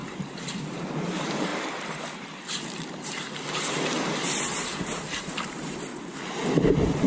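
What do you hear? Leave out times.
Rushing wind and surf noise, with wind buffeting the microphone.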